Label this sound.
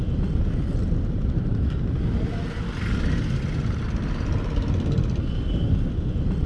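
road traffic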